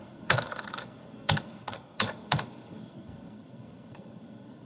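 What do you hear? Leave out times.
Computer keyboard keystrokes clicking as a word is typed.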